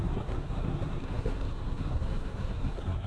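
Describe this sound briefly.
Cruiser motorcycle engine running steadily while riding at road speed, with a continuous rush of wind and road noise.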